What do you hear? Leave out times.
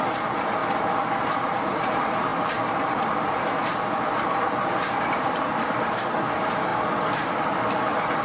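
Steam-driven sawmill machinery running steadily.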